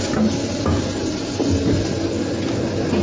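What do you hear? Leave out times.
Polar industrial paper guillotine cutter at work: a steady machine hiss and hum with irregular sharp knocks and thuds as paper stacks are handled against the steel table and cut by the blade.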